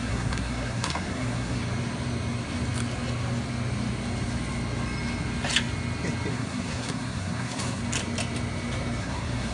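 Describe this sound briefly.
Steady low mechanical hum with a few sharp clicks and taps scattered through it, from a knife and gloved hands filleting a whole salmon on a cutting board.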